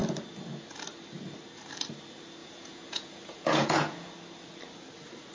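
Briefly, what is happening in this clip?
Scissors cutting lace: a series of small, faint snips and rustles.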